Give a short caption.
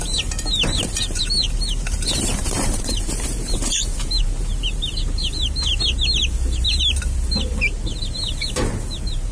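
Domestic chicks peeping in dense runs of short, high, falling chirps, with a hen clucking now and then and a few sharp taps.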